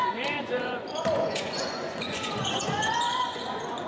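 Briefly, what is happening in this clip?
A basketball being dribbled on a hardwood gym floor during play, with the voices of players and spectators calling out, all echoing in a large gymnasium.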